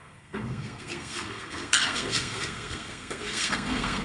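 Elevator car and hoistway doors sliding open on arrival at the floor: a door-operator mechanism running, starting about half a second in, with a sharper rattle near two seconds.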